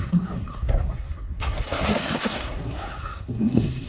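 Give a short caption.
Fishing reel ratcheting and grinding as a fish is fought on a bent rod, with knocks and water noise from the boat.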